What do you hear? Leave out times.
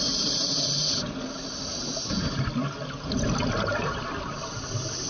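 Scuba diver breathing through a regulator underwater.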